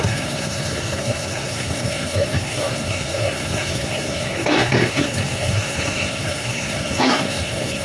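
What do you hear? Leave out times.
Diced chicken breast sizzling steadily in oil and its own juices in an electric skillet, with a few short knocks now and then.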